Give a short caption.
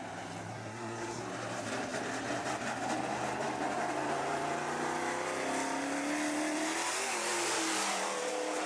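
Dirt late model race car's V8 engine at speed, its pitch rising and falling over and over as the car laps the dirt oval.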